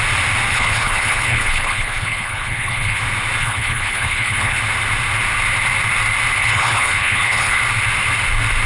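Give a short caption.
Steady rush of wind over a handlebar-mounted GoPro HD at descending speed, mixed with the hum of mountain-bike tyres rolling on asphalt.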